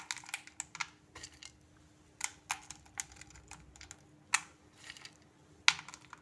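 Crushed almond pieces being sprinkled and pressed by hand into a buttered metal cake pan: light, irregular clicks and taps.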